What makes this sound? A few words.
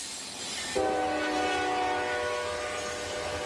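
train horn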